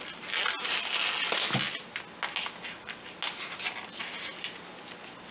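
Crinkling and crackling of plastic packaging as the raw ground pork is unwrapped by hand, with one sharp crack about a second in, then scattered light clicks and taps.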